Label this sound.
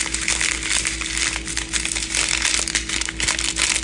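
seasoning packet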